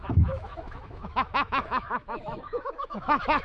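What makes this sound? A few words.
laughter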